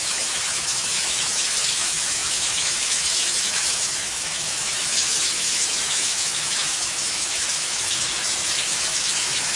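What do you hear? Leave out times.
Shower running.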